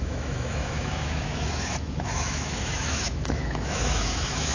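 Derwent XL charcoal block (ochre) stroked across smooth pastel paper: a faint, dry scratching, with a few brief breaks as the block lifts between strokes.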